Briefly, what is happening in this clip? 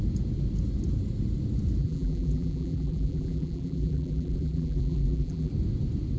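Steady low rumble of a jet airliner's engines and rushing air heard inside the passenger cabin during the climb after takeoff, with a faint steady high whine over it.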